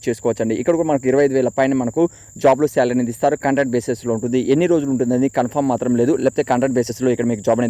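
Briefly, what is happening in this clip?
A man talking continuously in Telugu, with a thin, steady high-pitched whine running faintly underneath.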